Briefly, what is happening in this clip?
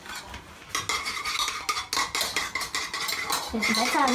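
Wire balloon whisk beating egg in a plastic bowl by hand.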